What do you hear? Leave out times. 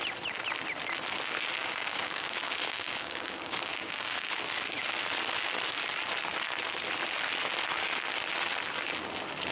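Bicycle tyres rolling over a gravel path: a continuous crunching crackle of small stones under the wheels that swells and eases in waves as the ride goes on.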